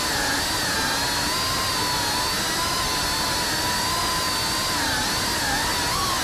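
FPV quadcopter's electric motors and propellers whining at a high, steady pitch, heard very close from the onboard camera; the pitch wavers and dips as the throttle changes, most noticeably near the end.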